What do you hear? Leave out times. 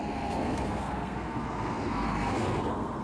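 Road traffic: several cars pass one after another close by, each swelling to a peak and fading away, with a low rumble at the loudest moments.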